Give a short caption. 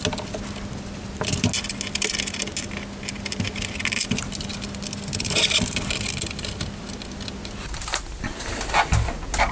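Light handling noises as a BBC Micro's keyboard assembly is settled back into its plastic case: scattered clicks, taps and rustles.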